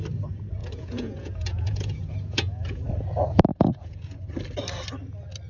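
Rodeo's engine idling with a steady low hum while the oil catch can's clips are undone and its lid lifted off, giving clicks and metal knocks, with one loud sharp knock about three and a half seconds in. The engine is breathing pretty heavy, and the can is full of dark oil.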